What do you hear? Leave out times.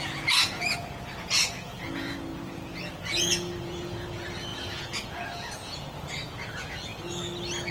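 A mixed flock of noisy miners and rainbow lorikeets calling with short, sharp chirps and squawks.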